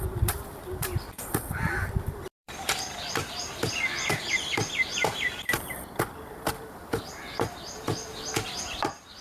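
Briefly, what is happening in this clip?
Wooden pestle pounding ingredients in a stone mortar.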